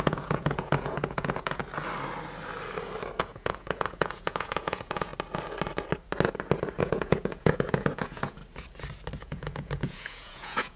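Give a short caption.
Long fingernails tapping and scratching quickly on a cardboard box.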